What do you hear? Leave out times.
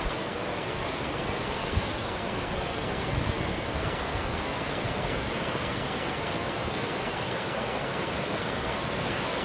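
Steady rush of wind and choppy sea, with gusts buffeting the microphone in short low thumps.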